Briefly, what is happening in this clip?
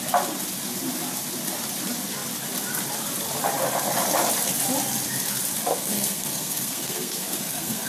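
Food sizzling in a frying pan while a spatula stirs and scrapes it, with two sharp taps of the utensil on the pan.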